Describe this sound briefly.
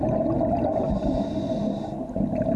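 Scuba diver's regulator breathing underwater.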